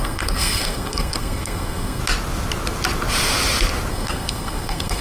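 Plastic loom hook clicking and tapping against the pegs of a plastic Rainbow Loom as rubber bands are looped: faint, irregular small clicks with a couple of soft rustles between them.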